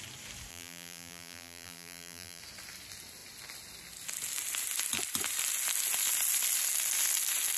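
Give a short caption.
Whole yellow croakers sizzling as they pan-fry in oil.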